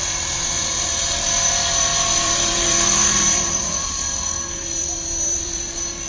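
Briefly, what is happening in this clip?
450-size electric RC helicopter in flight: the steady high whine of its motor and gears with the rotor whirring, the pitch shifting slightly as it manoeuvres.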